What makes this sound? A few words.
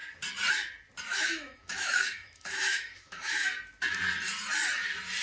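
wok scraping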